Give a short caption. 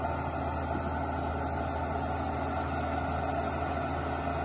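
Heavy diesel earthmoving machinery engine running steadily with a constant low drone.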